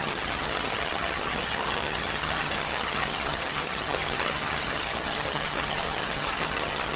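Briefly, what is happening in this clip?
Shallow stream running over rocks: a steady, even sound of flowing water that doesn't change.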